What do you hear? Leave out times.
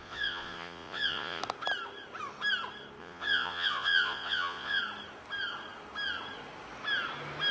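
Two gulls calling over and over.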